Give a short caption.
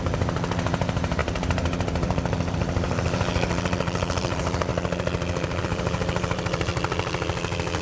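Bell 206 JetRanger III helicopter flying past.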